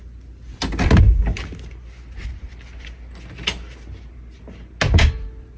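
Two loud thuds of a door out of view, about four seconds apart, with a few lighter knocks between them.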